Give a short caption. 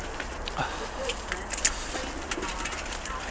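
Bicycle rolling slowly over a rough, overgrown grass path, with scattered light rattles and ticks over a steady low wind rumble on the microphone. A bird calls faintly a few times in the background.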